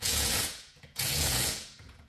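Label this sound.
power tool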